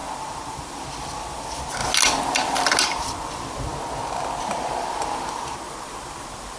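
Brocock Concept XR air rifle's action: a quick cluster of sharp metallic clicks about two seconds in, followed by a couple of lighter clicks and one loud clack about a second later.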